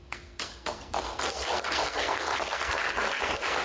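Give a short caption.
Audience applauding.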